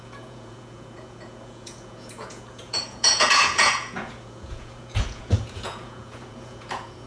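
Dishes and utensils being handled on a kitchen counter: scattered clinks and knocks, with a louder stretch of rattling clatter about three seconds in, then a couple of dull knocks. A faint steady hum runs underneath.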